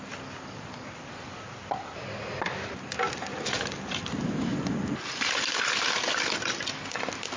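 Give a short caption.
Wood fire burning: two sharp snaps of wood.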